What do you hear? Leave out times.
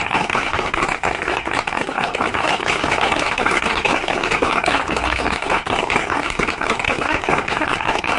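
Audience applauding: many hands clapping in a dense, steady patter that keeps up without a break.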